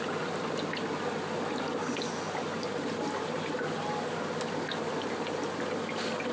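Air-driven DIY moving-bed aquarium filter running: soft water bubbling and trickling with faint scattered ticks and pops, over a steady low hum.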